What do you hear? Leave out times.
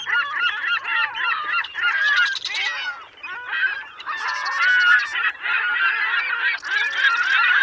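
A large flock of waterfowl calling, many loud calls overlapping without a break.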